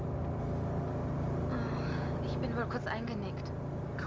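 Steady low drone of a bus engine and road rumble heard from inside the passenger cabin.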